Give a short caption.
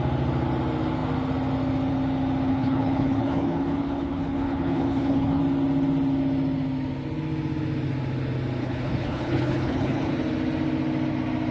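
Class 55 Deltic diesel locomotive's two Napier Deltic engines running steadily while the locomotive stands at the platform: a loud, continuous engine drone whose pitch shifts slightly now and then.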